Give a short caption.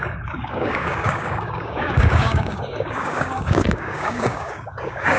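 Shallow sea water splashing and sloshing around wading legs and an outrigger boat's hull as the boat is pushed through the shallows.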